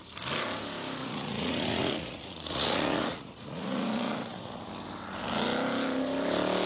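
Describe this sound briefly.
Formula offroad buggy's race engine revving hard as it climbs a steep dirt hill, the pitch rising and dropping sharply again and again with the throttle.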